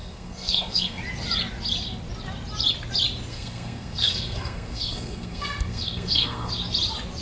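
Small birds chirping outdoors: many short high chirps, a few each second, over a faint steady low hum.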